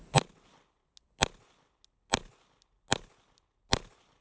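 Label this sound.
pistol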